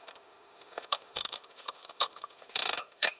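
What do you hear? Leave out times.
Irregular clicks, knocks and metallic rattles of metal bar clamps being set against a wooden cabinet carcass and tightened to glue on a face frame piece, with short scrapes in between.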